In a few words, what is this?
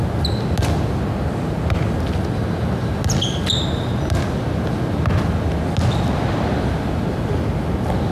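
thuds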